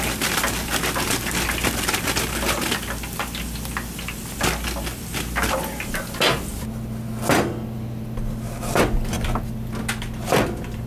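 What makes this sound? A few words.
deep frying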